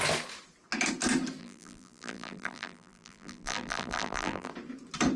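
Metal clicks and knocks of a chuck key loosening a lathe chuck and the small steel latch part being taken out by hand: a string of separate clinks, with a quick run of them about three and a half seconds in.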